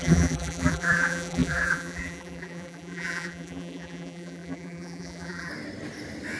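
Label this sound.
crow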